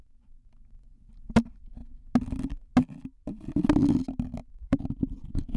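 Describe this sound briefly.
Muffled knocks and scrapes of a camera's waterproof housing being moved and handled under water, irregular and in clusters, over a steady low hum.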